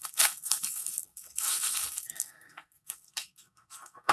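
Clear plastic packaging bag rustling and crinkling as a sheathed fixed-blade knife is worked out of it, in two long stretches. A few light clicks follow, and a sharper knock near the end.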